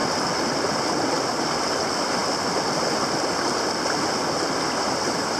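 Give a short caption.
Small river rapids rushing over rocks.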